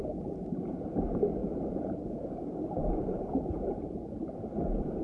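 Muffled underwater ambience: a steady, dull, low gurgling rumble with nothing high-pitched in it, and a soft deep thump every couple of seconds.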